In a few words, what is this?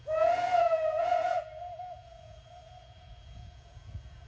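steam whistle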